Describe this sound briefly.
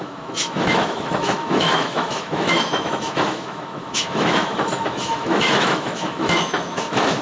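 Hammer blows on hot iron being forged into bar.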